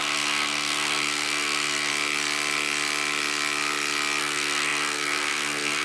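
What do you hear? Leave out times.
Milwaukee M18 Fuel and M12 Fuel cordless impact drivers hammering without a break as they back long screws out of a wooden block: a fast, even mechanical rattle.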